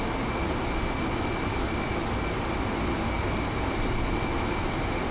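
Room tone: a steady hiss and low hum with a faint, thin high-pitched whine, and a couple of faint clicks about three and a half seconds in.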